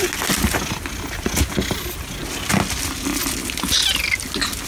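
Kittens scuffling and rustling on a blanket and pet bed, with scattered small clicks and crinkles. A kitten gives a short, high, falling mew about four seconds in.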